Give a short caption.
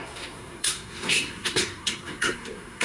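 Irregular knocks and clatter of a metal square and hand tools being handled on a wooden board, with a few longer scraping sounds between the knocks.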